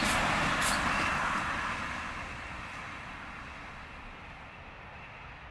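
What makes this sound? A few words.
passenger train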